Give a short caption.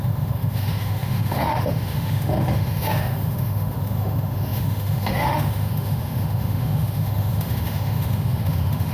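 Rice noodles sizzling in a wok as they are stir-fried and tossed with a spatula.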